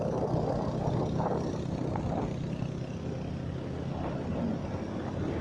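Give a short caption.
Motorbike riding along at road speed: a steady engine hum mixed with rough wind noise on the microphone.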